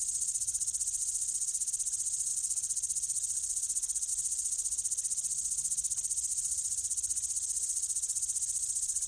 Unterbergstraße, Reit, Deutschland - CricketsBubblingWaterMix
Crickets in the evening mixed with the bubbling water of a small brook.